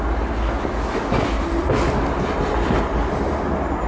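Steady low background rumble with a few light clicks, about a second and a half, two and three seconds in.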